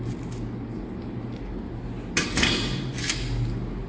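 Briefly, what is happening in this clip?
Steel surgical instruments and gloved hands handling at a stainless steel operating table: scattered light metallic clicks.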